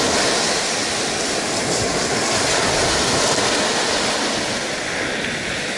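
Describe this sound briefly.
Small Baltic Sea waves breaking and washing up onto a sand and pebble shore.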